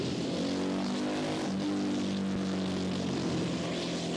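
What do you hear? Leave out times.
Tuned Honda CB500 parallel-twin engine running loud on a rolling-road dyno under light load, being run in fresh from a rebuild so the piston rings seal. The revs rise and fall for the first part.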